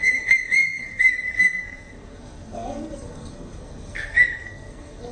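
A high whistle calling the dog, blown in a quick run of short pulses for about two and a half seconds, then once more with a rising start near the end.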